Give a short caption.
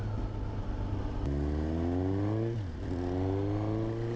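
Suzuki GSX-S 750's inline-four engine pulling hard through the gears under acceleration.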